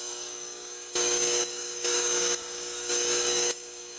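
Electrical buzz of a neon sign: a steady hum, with three louder buzzing surges about a second apart as the sign flickers.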